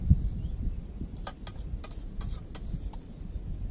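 Wind rumbling on the microphone under a steady high insect hum, with irregular light clicks scattered through it.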